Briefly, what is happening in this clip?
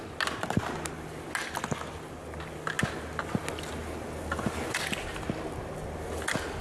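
Slalom skis scraping on hard-packed snow, with irregular sharp clacks as the racers knock the slalom gate poles aside.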